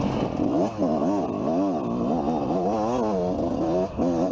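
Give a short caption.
250-class dirt bike engine revving hard as the rider races a wooded trail, its pitch climbing and falling constantly with the throttle.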